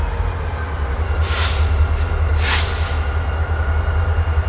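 CSX diesel-electric locomotive moving slowly, its diesel engine running with a steady low rumble and faint high whines. Two short hisses come about a second apart near the middle.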